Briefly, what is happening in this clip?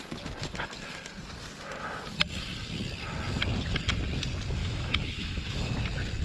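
Mountain bike riding down dirt singletrack: wind rumbling on the microphone over tyre noise, with scattered clicks and knocks from the bike's chain and frame.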